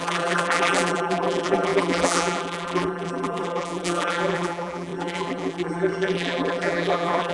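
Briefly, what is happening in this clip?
A man's voice speaking throughout.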